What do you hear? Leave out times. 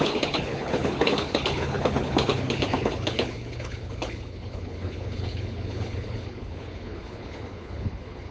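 EXO commuter train of bilevel coaches passing close by, growing louder, with a rhythmic clickety-clack of wheels over the rail joints.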